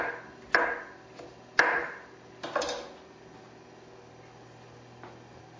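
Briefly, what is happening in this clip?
Chef's knife chopping zucchini into bite-sized pieces on a wooden cutting board.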